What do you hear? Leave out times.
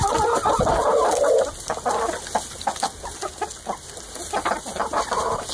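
Mixed flock of Rhode Island Red, Ameraucana and Jersey Giant chickens clucking and calling.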